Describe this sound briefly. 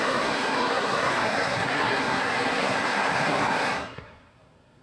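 Three sharp clicks.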